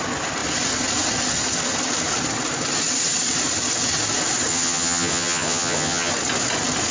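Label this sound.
frying food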